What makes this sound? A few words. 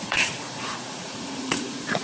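click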